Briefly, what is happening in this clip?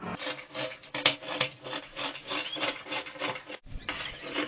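Large tailor's shears cutting through cotton fabric folded in four layers on a wooden table.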